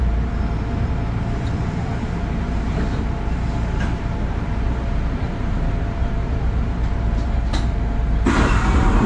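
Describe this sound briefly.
Electric commuter train running on the Kintetsu Ikoma Line, heard from the driver's cab: a steady low rumble with faint steady motor tones and an occasional click from the wheels on the rail.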